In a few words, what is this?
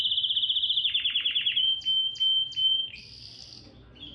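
canary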